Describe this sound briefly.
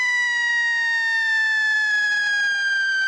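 Pyrotechnic whistle of a Scream 100 whistle-to-salute firecracker burning on the ground: one loud, continuous shrill whistle that slowly falls in pitch. This is the whistle stage, which comes before the ground salute.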